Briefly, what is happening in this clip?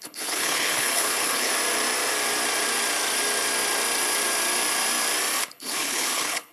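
Cordless drill boring a round hinge cup hole in a wooden cabinet door with a Forstner bit.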